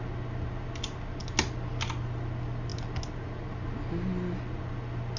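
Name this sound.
computer keyboard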